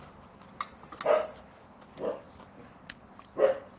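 A dog barking three times, short calls about a second apart.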